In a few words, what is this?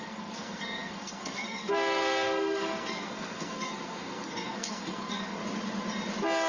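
freight locomotive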